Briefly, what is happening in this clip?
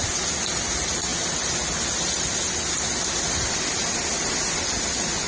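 Heavy rain pouring steadily onto a grass lawn and paving stones: a dense, even hiss with no let-up.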